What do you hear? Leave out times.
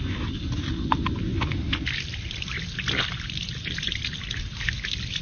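Soapy rag scrubbing and squelching over a plastic car interior trim panel, with small clicks of hands and panel.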